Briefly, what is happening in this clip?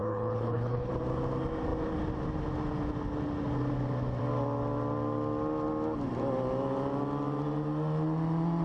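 Suzuki 1000 cc superbike engine heard from on the bike at racing speed, over steady wind rush.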